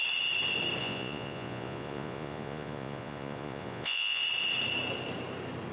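Metal baseball bat hitting pitched balls twice, about four seconds apart. Each hit is a sharp crack with a high ringing ping that fades over about a second.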